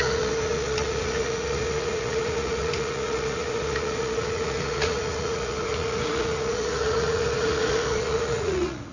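Small blower fan of a hot air rework station running with a steady hum, then switching off about eight and a half seconds in, its pitch falling as it spins down. A few faint ticks along the way.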